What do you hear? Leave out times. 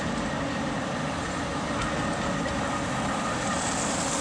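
Electric trams and street traffic on wet city streets: a steady rumbling hiss with a few steady whining tones.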